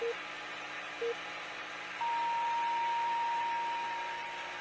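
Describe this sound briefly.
Time-signal pips over a steady hiss.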